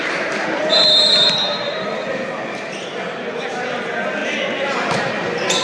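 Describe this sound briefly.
Volleyball game in a large gym that echoes: players and spectators talk and shout throughout. Sharp thuds of the ball being hit are scattered through it, along with short high squeaks of sneakers on the hardwood floor.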